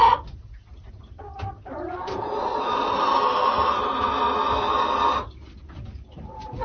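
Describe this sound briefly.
Boris Brown hen calling.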